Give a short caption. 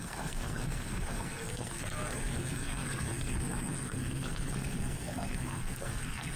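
Outdoor noise over a shallow muddy pool.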